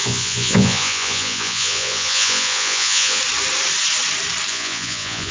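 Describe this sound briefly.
Dosa batter hitting a hot tawa and sizzling.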